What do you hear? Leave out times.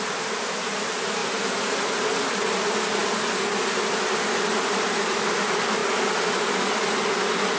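Swarm of honeybees buzzing as they crawl off the cloth into their new hive.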